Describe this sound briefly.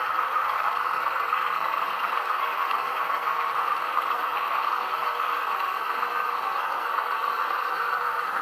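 Sound-decoder diesel engine sound of a Class 105 diesel multiple unit running steadily, played through the small on-board speaker of an OO gauge model train. It is steady and even, with little bass.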